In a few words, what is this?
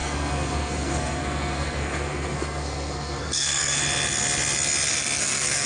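table saw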